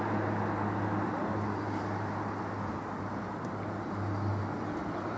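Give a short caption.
Distant, steady low rumble with a faint hum from a Class 313 electric multiple unit approaching along the line.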